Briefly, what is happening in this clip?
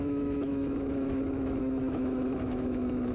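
BMW S1000R inline-four motorcycle engine running at steady cruising revs over a constant rush of wind and road noise, its pitch slowly rising and falling with the throttle.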